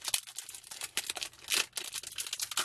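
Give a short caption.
Foil trading-card pack wrapper being torn open and crinkled in the hands.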